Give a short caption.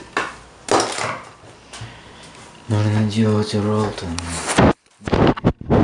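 Kitchenware being handled: dishes and utensils clatter and clink.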